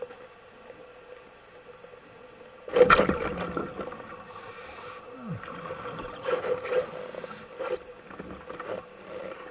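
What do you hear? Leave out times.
Underwater sound on a diver's camera: scuba breathing.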